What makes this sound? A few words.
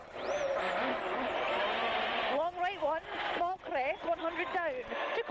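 rally car engine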